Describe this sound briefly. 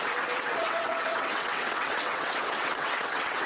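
Audience applauding steadily throughout.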